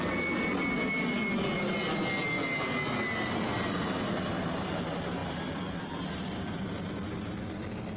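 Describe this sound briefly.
Twin-engine jet airliner at takeoff power, lifting off and climbing directly overhead.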